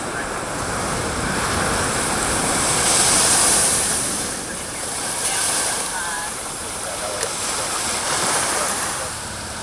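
Ocean surf washing up a sandy beach. It swells to a peak about three and a half seconds in, eases off, and rises again more gently near the end.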